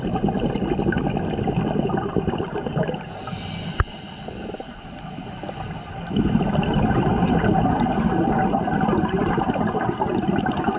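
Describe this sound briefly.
Scuba diver breathing through a regulator underwater.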